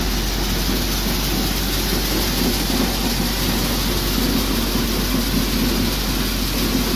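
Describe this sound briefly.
NJT multicrop thresher running steadily off a Swaraj 742 FE tractor while threshing chickpeas, a loud, even mechanical running noise.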